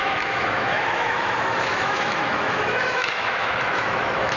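Ice hockey play in an indoor rink: skates scraping on the ice and a few sharp clacks of sticks and puck, over a steady murmur of crowd voices.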